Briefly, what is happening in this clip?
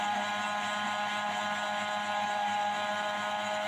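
Scattered knocks and clatter as the blender jug is set on its motor base.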